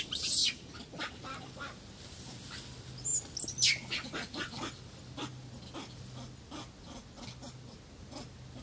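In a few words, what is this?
macaque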